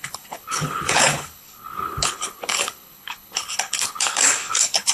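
Small cardboard box and clear plastic lure packaging being handled and opened by hand: scattered light clicks, crinkles and rustles, busiest about a second in and again near the end.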